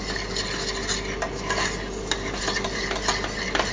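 A spoon stirring in a small stainless steel saucepan, with irregular scrapes and clicks of the spoon against the pan.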